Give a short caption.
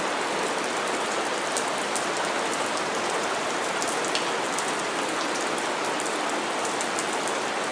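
Steady rain falling on wet ground and shallow puddles, an even hiss dotted with the sharp ticks of single drops splashing close by.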